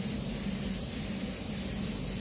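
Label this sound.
spray gun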